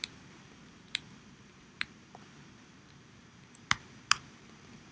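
Scattered keystrokes on a computer keyboard: about seven or eight separate clicks, spaced irregularly, as code is edited.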